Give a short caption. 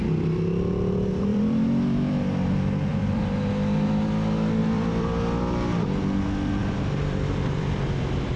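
Aprilia sport bike's engine under hard riding on a racetrack, revs climbing and dropping with repeated gear changes, heard from a camera mounted on the bike with wind rushing over the microphone.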